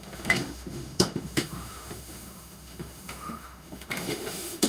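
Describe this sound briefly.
Chickens clucking off and on.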